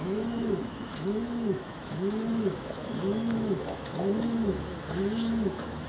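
Domestic pigeon cooing over and over, about one coo a second, each coo rising then falling in pitch.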